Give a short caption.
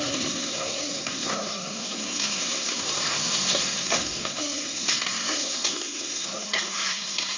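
Chicken breasts sizzling in hot oil in a stainless steel pan while being basted with a metal spoon, with occasional sharp clicks over the steady sizzle.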